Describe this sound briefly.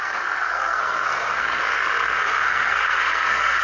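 OO gauge model Class 37 diesel locomotive hauling a rake of coaches along the track, a steady running sound growing louder as it approaches.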